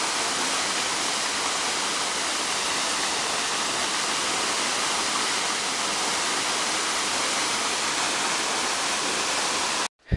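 Small waterfall, about 10 m high, pouring into a rocky pool: a steady, even rush of falling water close to the microphone. Near the end it cuts off abruptly, followed at once by a short, loud, low thump.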